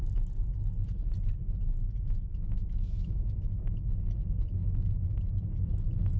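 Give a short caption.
Car driving, heard from inside the cabin: a steady low rumble of engine and tyres, with scattered faint clicks and knocks.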